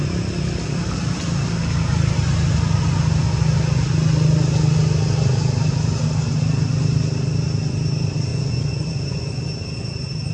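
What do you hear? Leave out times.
A steady low engine drone, like a motor vehicle running nearby, with thin high steady tones above it.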